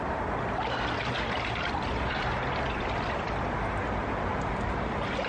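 Water sloshing and trickling in an inflatable cold-plunge tub as a person climbs out of it, with a few sharper splashes.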